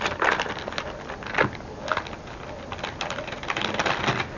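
Clear plastic packaging bag crinkling and rustling in the hands, in irregular small crackles and ticks.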